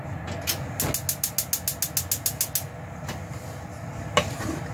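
Gas stove's spark igniter clicking rapidly, about eight clicks a second for roughly two seconds, then a single sharp click near the end.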